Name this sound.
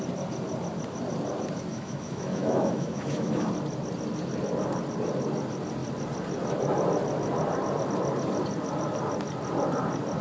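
cricket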